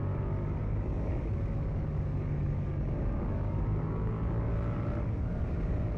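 Ducati Multistrada V4 Pikes Peak's V4 engine running under way, its pitch climbing slowly and then settling again near the end, over a steady rush of wind noise on the camera microphone.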